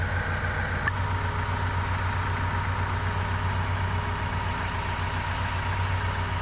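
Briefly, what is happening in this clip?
Diesel engine of a Cat 262 skid steer loader running steadily at a constant speed, heard from inside the cab, with a faint steady whine above the low hum.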